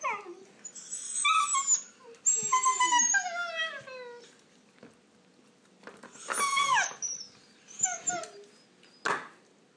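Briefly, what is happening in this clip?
Shiba Inu puppies whining and yipping in a run of high calls that fall in pitch, some short and some drawn out, as they squabble over a toy.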